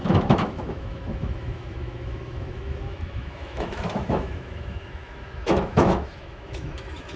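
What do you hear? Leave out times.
Kobelco hydraulic excavator's diesel engine running steadily while it digs.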